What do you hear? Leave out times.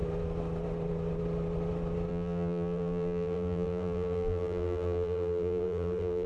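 Yamaha MT-09 Tracer's inline-three engine running under way, heard from a microphone in the rider's jacket pocket.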